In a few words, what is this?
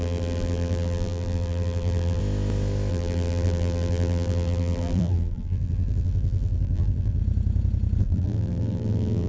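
ATV engine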